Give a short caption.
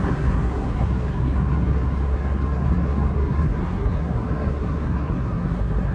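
Car driving: a steady low rumble of engine and road noise.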